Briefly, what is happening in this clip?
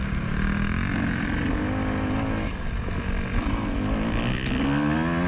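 A 2020 Yamaha YZ125's single-cylinder two-stroke engine, ridden on a dirt trail, revving up and down as the rider works the throttle and gears, its pitch climbing and falling again and again.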